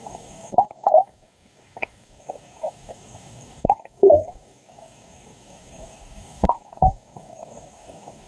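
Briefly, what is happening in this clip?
Almonds plopping into the water from above, heard underwater through a submerged camera housing: about eight sharp plops, mostly in pairs, with faint low rumbling in between.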